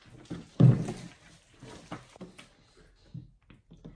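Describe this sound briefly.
Sticky squelching and small clicks of a hand kneading glue slime packed with foam beads as liquid laundry detergent activator is poured in.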